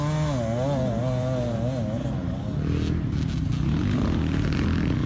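Enduro dirt bike engine revving hard on a climb, its pitch wavering up and down with the throttle. About two and a half seconds in, the sound changes to another dirt bike engine running rougher and louder.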